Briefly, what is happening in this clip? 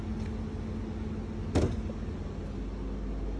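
Bus engine running steadily at fast idle, with three sharp knocks spread through it.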